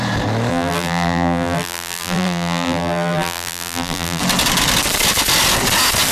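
2JZ inline-six of a roughly 1000 hp Lexus IS300 revving up twice, then held on a two-step launch limiter from about three seconds in, with a rapid string of exhaust pops and crackles as it tries to shoot flames.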